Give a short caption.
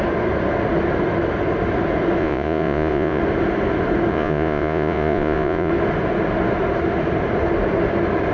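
Singapore MRT train running at steady speed, heard from inside the carriage: an even rumble of wheels on the track with a faint steady hum.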